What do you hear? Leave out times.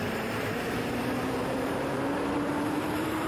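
Steady outdoor traffic noise, with one vehicle's engine rising in pitch as it accelerates past.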